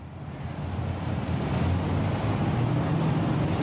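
Steady city street traffic noise, fading up over the first couple of seconds and then holding level.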